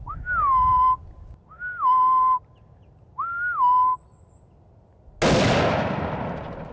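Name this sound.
rifle shot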